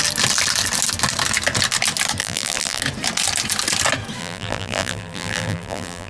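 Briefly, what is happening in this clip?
Thin clear plastic packaging crinkling and crackling as small toy parts are pulled out of a bag and tray.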